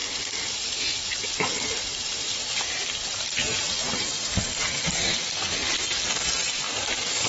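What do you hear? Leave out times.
Diced meat sizzling faintly in a small frying pan over an open wood fire.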